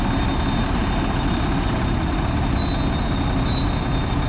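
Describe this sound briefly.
Steady engine and road noise from a running motor vehicle, with a constant high whine.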